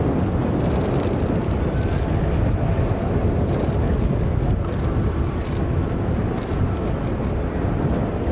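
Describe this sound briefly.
The three General Electric CF6-50 turbofans of an MD-10-30F trijet taxiing, heard from a distance as a steady rumble with a faint thin whine over it.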